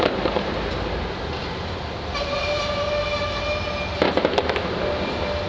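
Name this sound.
fireworks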